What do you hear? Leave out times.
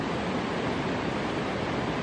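Steady rush of white water from the Low Force waterfall on the River Tees, loud and unchanging.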